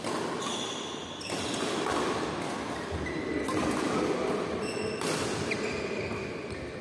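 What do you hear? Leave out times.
Badminton rackets striking a shuttlecock back and forth in a rally.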